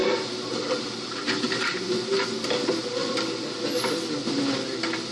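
Steady machine hum of a commercial kitchen, with scattered clicks and light knocks from a ceramic plate being handled on a stainless-steel worktable; the sharpest knock comes right at the start.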